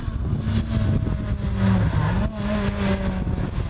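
Renault Clio R3 rally car's four-cylinder engine running hard at high revs as the car approaches at speed, the pitch dipping briefly a little past halfway and then holding steady again.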